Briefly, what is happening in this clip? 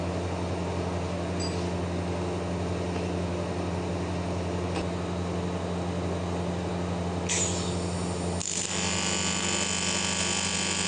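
Steady low hum.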